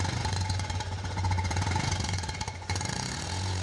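Honda Livo's 110 cc single-cylinder engine running through a silencer fitted with a cut-down oil-bottle insert. The exhaust gives a steady, rapid, deep note with heavy bass, made to imitate a Royal Enfield Bullet.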